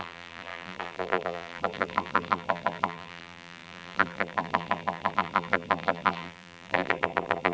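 Rapid knocking, about six knocks a second, in three runs of one to two seconds each with short pauses between.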